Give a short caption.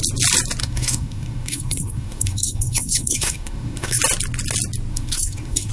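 Sticky adhesive tape being peeled and handled.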